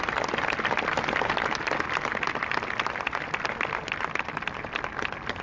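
Stadium crowd applauding, many hands clapping at once, thinning out near the end.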